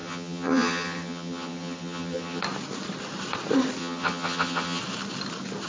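Stone mortar tapping and clicking against the rim of a ceramic bowl as crushed pretzel pieces are tipped and knocked out into it: about half a dozen sharp, light clicks, mostly in the second half.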